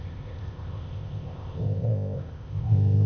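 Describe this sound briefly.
BMW E39 M5 V8 engines with Eisenmann exhausts and Supersprint X-pipes, heard from inside a car: a steady low engine drone broken by several bursts of hard revving that rise in pitch.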